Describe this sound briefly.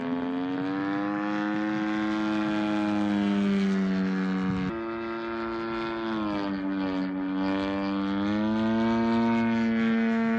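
DLE 120 twin-cylinder two-stroke gas engine of a large radio-controlled Yak 55M aerobatic plane flying overhead, its pitch sweeping up and down through the manoeuvres.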